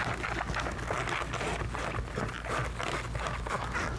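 Inflated latex 260 modelling balloon rubbing and creaking under the hands as a bubble is twisted off, a faint irregular crackle that is strongest at the very start.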